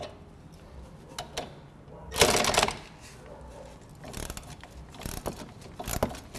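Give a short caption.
Scattered clanks and clicks of tools and parts.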